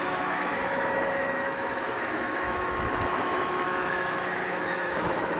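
iRobot Roomba 670 robot vacuum running over a rug, a steady motor whir with a few steady tones in it, played backwards.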